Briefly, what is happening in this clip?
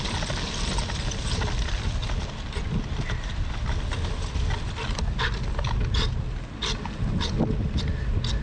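Wind buffeting the microphone of a handlebar-mounted camera on a bicycle ridden through rain, over a steady hiss of tyres on a wet path.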